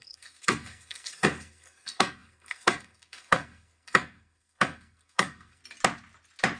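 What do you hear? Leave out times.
Hammer blows on a brick wall being knocked down by hand.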